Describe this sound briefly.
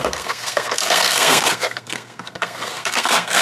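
Cardboard-and-plastic packaging of a cutting ruler being handled and opened: several bursts of rustling, with scattered clicks and knocks in between.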